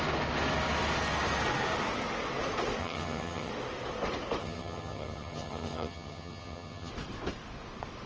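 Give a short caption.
Nagaragawa Railway 'Nagara' diesel railcar train passing close with its diesel engine running loudly.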